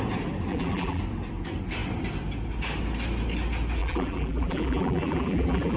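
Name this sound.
vehicle engine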